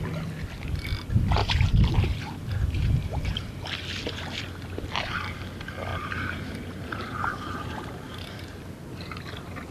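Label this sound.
wind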